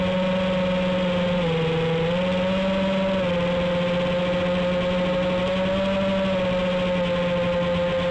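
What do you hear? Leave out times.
FPV racing quadcopter's motors and propellers, heard from on board, running at a steady pitch with several brief rises as the throttle is blipped.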